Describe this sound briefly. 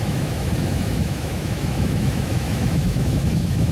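Ocean surf breaking and washing around coastal rocks: a steady, unbroken rush of water.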